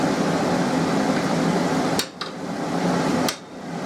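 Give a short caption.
Hand hammer blows on a tool held against red-hot steel clamped in a bench vise.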